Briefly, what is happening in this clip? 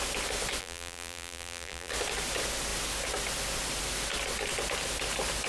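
Typing on a computer keyboard.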